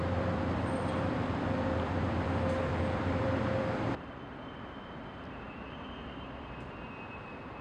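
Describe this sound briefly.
Steady city traffic noise with a constant low hum and a faint steady tone.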